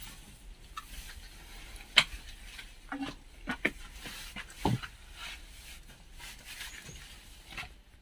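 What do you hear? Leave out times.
Footsteps and scuffing on loose stones and rock as people clamber through a narrow rocky passage: irregular scrapes, clicks and knocks.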